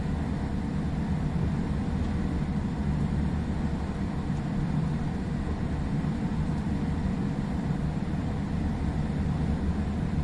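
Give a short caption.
Steady low rumble of a Boeing 787-8's cabin on the ground after landing.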